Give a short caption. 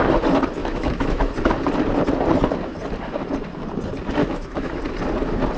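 Santa Cruz Bullit electric mountain bike rolling down a steep, rocky dirt trail: tyres crunching over dirt and stones, with the chain and frame rattling continuously over the bumps and wind rumbling on the microphone.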